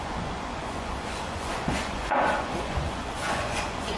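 A wooden tray being handled on the floor: one sharp wooden knock a little past halfway, with softer knocks and rubbing around it.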